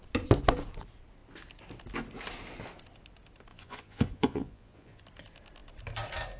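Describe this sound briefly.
Irregular clicks and light knocks of hands handling an Amiga 500 RAM expansion board and its wires and setting it down on the computer's plastic case.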